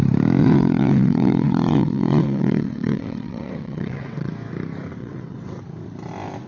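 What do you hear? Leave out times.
Trail motorcycle engine revving hard as the bike claws up a muddy rut, its pitch rising and falling with the throttle.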